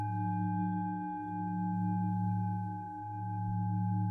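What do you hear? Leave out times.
Crystal and Tibetan singing bowls played together: deep sustained tones that waver in slow, even pulses.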